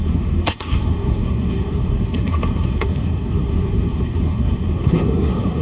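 A single sharp crack from a PCP air rifle being fired about half a second in, over a steady low rumble.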